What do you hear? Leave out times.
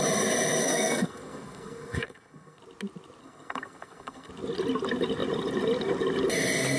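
Scuba diver breathing through a regulator underwater.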